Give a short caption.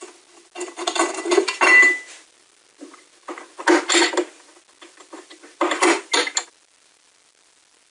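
Light metallic clinks and rattles of small metal parts and a screwdriver being handled, in four short bursts, as an aluminium handle is screwed onto an electric planer's body.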